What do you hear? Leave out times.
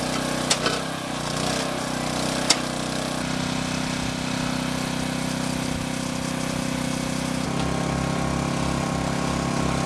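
Engine-driven firewood saw-and-splitter running steadily.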